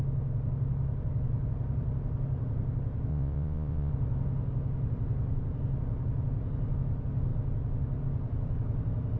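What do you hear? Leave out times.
Scania truck's diesel engine and road noise heard inside the cab while cruising at a steady speed: an even, unchanging low drone.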